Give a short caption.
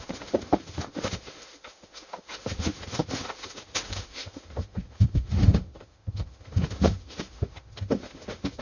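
Wood and kindling being handled at a wood stove while a fire is lit.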